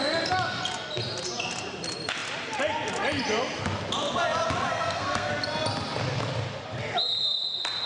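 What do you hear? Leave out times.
Basketball game in a gym: players' and spectators' voices echoing in the hall, with a ball bouncing on the hardwood court.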